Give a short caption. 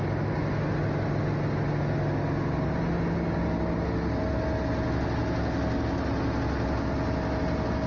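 Loud, steady din of a ship's engine room with diesel engines running.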